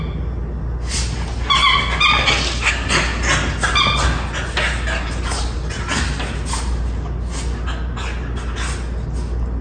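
French bulldog puppies play-wrestling: a short high-pitched cry at the start and a quick cluster of cries about one and a half seconds in, then a steady run of short, breathy puffs and scuffles as they tussle.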